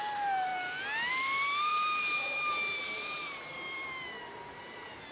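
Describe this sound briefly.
Electric motor of a radio-controlled Eurofighter model jet whining in flight.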